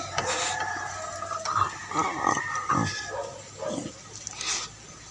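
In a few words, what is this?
rooster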